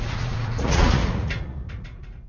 Garage Door Opening & Closing
Recorded with Zoom H6 inside a garage.
closed, door, garage, mechanical, metal, shut, sliding